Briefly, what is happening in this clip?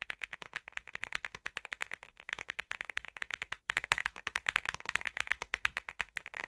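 Typing on a NuPhy Gem80 mechanical keyboard with stock Gateron x NuPhy Raspberry 46 g linear switches, an FR4 plate, the stock silicone sock mount and double-shot PBT MSA-profile keycaps.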